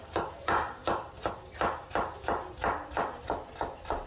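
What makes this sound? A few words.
knife chopping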